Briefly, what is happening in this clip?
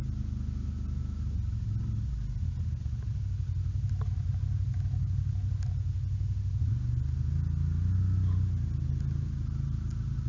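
ATV engine running under way, its pitch rising and falling with the throttle.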